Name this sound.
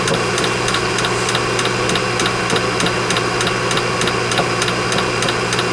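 bubble counter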